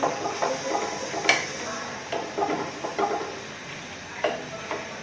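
Metal spatula scraping and tapping against a frying pan as a paratha is pressed and turned in oil, in short irregular strokes with the sharpest knock about one and a half seconds in. A faint sizzle of frying runs underneath.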